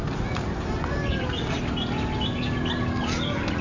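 Outdoor park ambience: short high chirps, bird-like, and faint distant voices over a steady low rumble.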